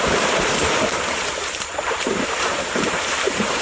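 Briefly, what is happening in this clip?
Heavy water splashing and sloshing as a person wades and thrashes through a shallow stream, grabbing at something in the water.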